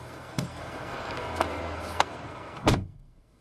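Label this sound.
car door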